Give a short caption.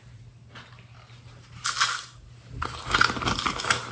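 Small plastic sequins and glitter shaken out of a plastic tub and pattering onto slime in a glass tray, in several separate rattly bursts. A faint steady low hum runs underneath.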